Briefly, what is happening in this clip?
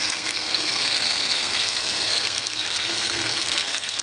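Chicken and bitter gourd curry sizzling in a hot wok as milk is poured into it.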